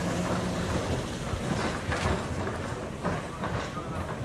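Vintage electric tram running on street track, with a low rumble and hum and irregular clicks from the wheels on the rails, getting a little quieter as it moves away.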